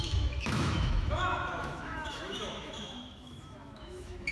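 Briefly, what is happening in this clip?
Volleyball rally in a sports hall: a series of sharp smacks as the ball is hit back and forth, with players shouting calls in between, echoing off the hall walls.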